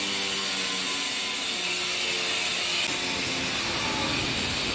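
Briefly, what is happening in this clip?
Electric angle grinders running and cutting, first through a stone countertop and later through steel rebar: a steady motor whine whose pitch sags and recovers as the disc takes load.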